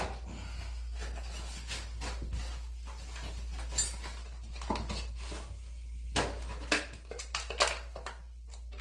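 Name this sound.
handling noise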